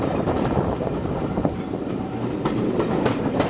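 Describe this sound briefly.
Passenger coaches running along the track at speed, wheels clicking over the rail joints in an irregular rhythm. Wind rushes past the microphone, which is held out of the carriage window, and covers most of the distant steam locomotive's sound.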